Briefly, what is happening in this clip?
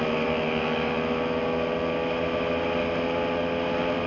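Motorcycle engine running steadily.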